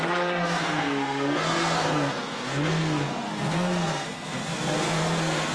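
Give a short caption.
Sedan-bodied drift car's engine revving hard.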